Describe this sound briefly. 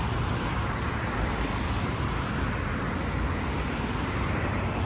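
Road traffic on a nearby street: a steady wash of tyre and engine noise, with passing cars swelling and fading now and then.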